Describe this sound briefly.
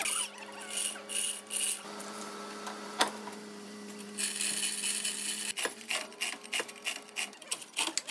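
Collision-repair work on a car's crushed rear body: a gas cutting torch hissing against sheet metal, and metal tools knocking and clanking on the panel.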